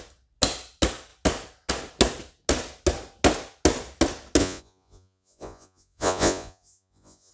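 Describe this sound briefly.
Plastic truck bumper cap being pounded down onto a steel front bumper by hand.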